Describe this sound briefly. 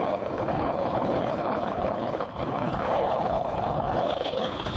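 Skateboard wheels rolling steadily over rough asphalt, a continuous gritty rumble.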